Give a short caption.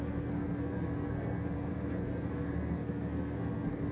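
Inside a moving Volvo B7TL double-decker bus: a loud, steady whine from the engine cooling fan, held at one pitch, over the running engine and road rumble.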